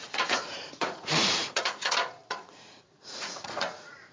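Short, irregular blasts of air from a hand-held air blower, blowing dust out of a clothes dryer, the longest lasting about half a second, about a second in.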